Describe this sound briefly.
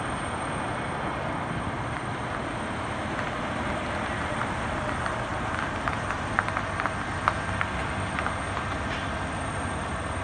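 Steady rumble of jet aircraft engines and airport apron noise.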